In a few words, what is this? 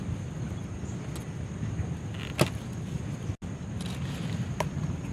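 tomato picking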